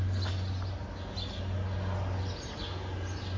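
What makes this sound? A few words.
footsteps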